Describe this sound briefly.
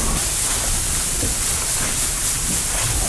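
Loose straw-like hay rustling and swishing as bale flakes are pulled apart, shaken out and tossed by hand onto the floor, a steady crackly hiss.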